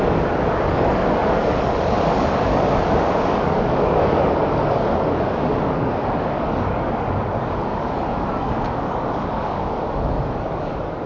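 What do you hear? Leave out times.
Jet engine noise from a climbing Boeing 787 airliner, its Rolls-Royce Trent 1000 turbofans at takeoff power: a steady, even roar that slowly fades as the aircraft pulls away.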